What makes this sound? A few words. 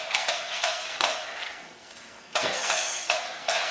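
clicking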